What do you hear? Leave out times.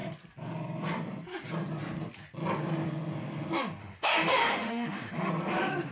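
Two small dogs play-fighting, growling almost without a break and letting out sharp barks now and then.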